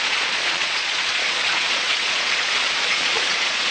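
Hail and heavy rain coming down hard: a steady, dense hiss.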